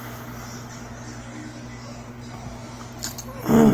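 Steady low hum, then near the end a man's short pained grunt while he squeezes a cyst on his arm.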